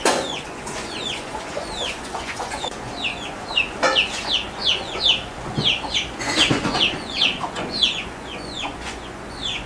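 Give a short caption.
Metal pots and pans knocking and clanking now and then as they are washed at a sink, over continual rapid, high chirping of birds.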